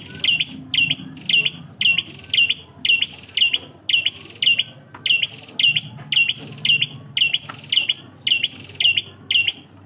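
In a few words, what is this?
songbird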